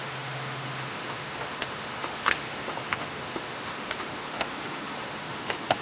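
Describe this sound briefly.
Icelandic horse walking at a relaxed pace on frosty ground close by: a string of irregular hoof knocks and clicks.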